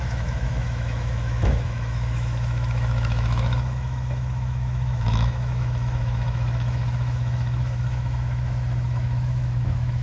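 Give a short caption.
Heavy construction-machine diesel engine running steadily at a low, even pitch.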